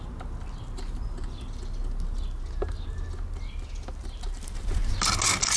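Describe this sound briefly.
Crows and jackdaws at a wooden bird table, quiet apart from faint ticks and two short sharp knocks.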